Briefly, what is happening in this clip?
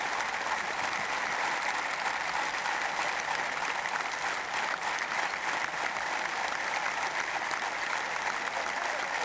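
A large stadium crowd of football supporters applauding, a dense, steady clapping that keeps up without a break.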